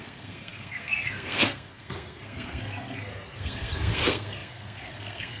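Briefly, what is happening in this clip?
Birds chirping over faint background noise.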